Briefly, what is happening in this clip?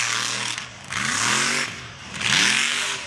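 Mud bog truck's engine running hard at full throttle.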